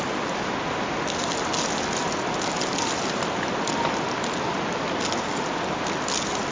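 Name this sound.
owl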